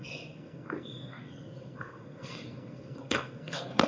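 Table tennis ball struck by bat and bouncing on the table as a rally starts: a few faint taps, then a sharp click about three seconds in and another, louder, at the end, in an otherwise quiet hall.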